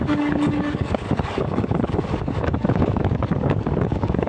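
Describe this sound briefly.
Train running, a steady, unbroken noise.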